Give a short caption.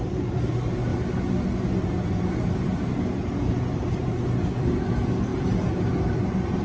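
Sydney Trains Waratah double-deck electric train moving slowly alongside the platform, giving a steady low hum from its motors and on-board equipment.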